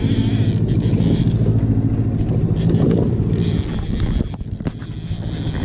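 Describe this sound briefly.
Boat's outboard motor running steadily, with a rushing hiss of wind and water that swells and fades several times. A few clicks and knocks come from fishing gear being handled.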